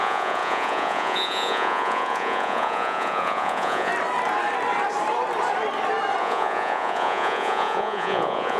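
Gymnasium crowd of wrestling spectators talking and shouting over one another in a steady din, with a short high beep about one and a half seconds in.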